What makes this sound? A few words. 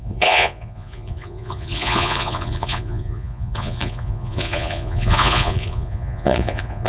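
pouring water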